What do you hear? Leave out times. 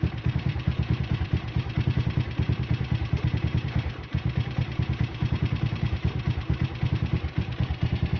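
Motorstar Xplorer Z200R's 200cc single-cylinder pushrod engine idling steadily, with a rapid, even beat of firing pulses.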